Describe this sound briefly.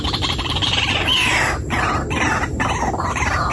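White-breasted waterhen calling.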